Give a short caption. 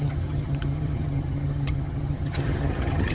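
Steady low rumble of a car's engine and cabin, heard from inside the vehicle, with a few short clicks here and there.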